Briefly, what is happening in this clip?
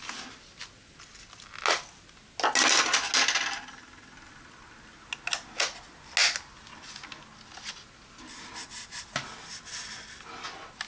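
Hard plastic clicks, taps and scrapes as a handheld garment steamer is handled and its brush and lint-pad attachments are fitted and removed. About a dozen sharp clicks are scattered through.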